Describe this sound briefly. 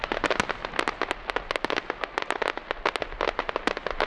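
Fireworks display: a continuous rapid string of aerial shell bursts and crackling.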